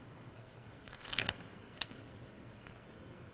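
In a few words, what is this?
paper handling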